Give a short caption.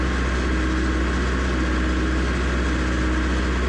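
Engine of an old Bobcat M970 skid-steer loader running steadily as it drives through snow, heard loud and close from inside its cab: a deep hum with a pulsing higher note.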